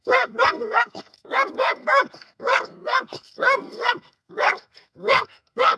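A dog barking over and over behind a wooden fence, about two short barks a second, some in quick pairs.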